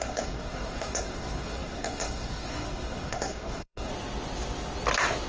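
Computer mouse button clicks, each a quick press-and-release pair, coming about once a second, with two louder clicks near the end.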